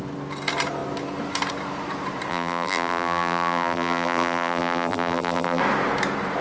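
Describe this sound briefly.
Small metal clicks and taps of screws and a screwdriver being handled against a circuit board and its metal housing, over a steady hum.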